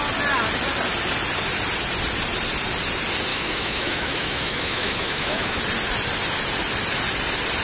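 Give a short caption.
Loud, steady rush of a small waterfall crashing onto rocks close to the microphone.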